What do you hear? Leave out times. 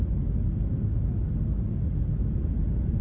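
Steady low cabin noise of a Boeing 737 airliner on approach, engines and airflow heard from a window seat over the wing with the flaps extended.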